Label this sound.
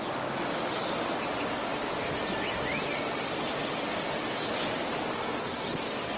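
city ambience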